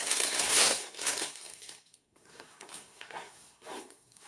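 Clear plastic wrapping crinkling loudly as a rolled diamond painting canvas is handled and unwrapped. After about a second and a half it gives way to quieter rustles of the canvas being unrolled.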